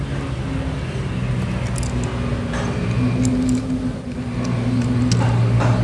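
Small metallic clicks and taps of a Dunhill Rollagas lighter's metal case and parts being handled and fitted together, a few in the middle and more near the end. Under them runs a steady low hum.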